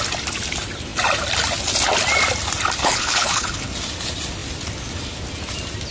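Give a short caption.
Hands splashing and sloshing in shallow pond water, with scattered irregular crackles and rustles of dry leaf litter as someone shifts and moves on it.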